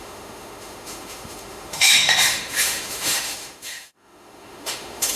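A utensil clinking and scraping against a stainless steel mixing bowl while crunchy topping is scooped out, in a loud cluster of clatter about one and a half seconds in. After a brief break in the sound, a few fainter knocks.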